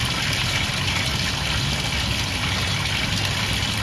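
Steady trickle and splash of water falling between the tiers of a barrel garden fountain.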